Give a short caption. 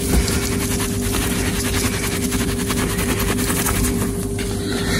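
Microfibre cloth rubbing over a small brass clock winder held in the hand: a soft, steady scuffing from the hand buffing, over a faint steady hum.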